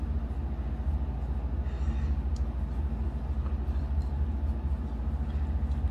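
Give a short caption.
A steady low rumble with a faint, fast pulse in it, unchanged throughout, with only faint soft sounds above it.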